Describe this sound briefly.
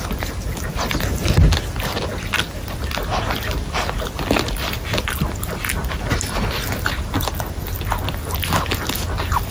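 Newborn puppies suckling at their mother: faint, wet smacking and sucking clicks throughout.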